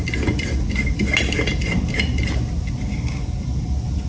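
Light clicks and scraping of a plastic LED bulb being screwed into a screw-type lamp holder: a handful of small ticks, the sharpest about one and a half seconds in, then quieter handling.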